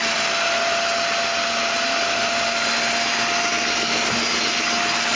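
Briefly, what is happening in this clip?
Tineco cordless wet-dry floor washer running as it is pushed over a hard floor.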